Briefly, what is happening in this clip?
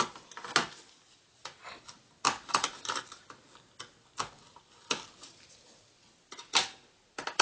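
Mini Phillips screwdriver clicking and scraping against the screws and plastic bottom cover of a laptop: a long run of light, sharp clicks and taps.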